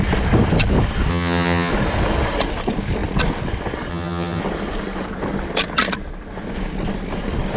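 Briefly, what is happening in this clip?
Specialized Turbo Levo electric mountain bike ridden along a dirt trail: a steady rush of tyre and wind noise on the action-camera microphone, with frequent short knocks and rattles from the bike.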